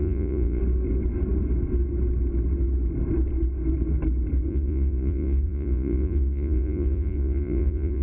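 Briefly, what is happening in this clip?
Wind rumble on a bicycle-mounted camera's microphone, with tyre and road noise from riding along a city street.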